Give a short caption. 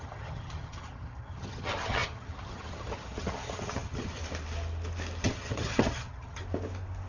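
Scattered clicks, taps and rustles of parts and tools being handled on a workbench, over a low steady hum.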